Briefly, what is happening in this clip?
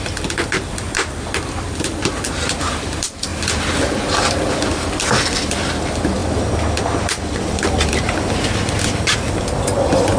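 Spoon clinking against a bowl while soup is eaten: irregular sharp clicks, sometimes several close together, scattered through the whole stretch.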